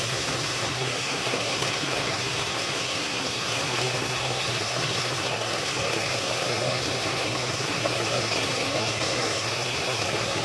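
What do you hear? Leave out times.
Handheld electric mixer running steadily, its twin wire beaters whisking a thin liquid cake batter in a stainless steel bowl.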